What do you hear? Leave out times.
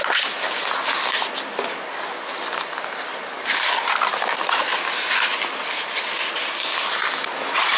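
Pages of a paper planner being handled: uneven paper rustles and rubs as pages are turned and the open spread is smoothed flat by hand, in several short clusters.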